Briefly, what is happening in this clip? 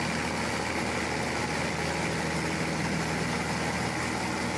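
Cessna 172's piston engine and propeller running steadily at full power during the takeoff and climb, heard from inside the cockpit.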